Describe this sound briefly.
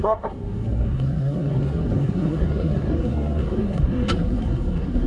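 Car engine and road noise heard from inside the cabin while driving slowly in traffic.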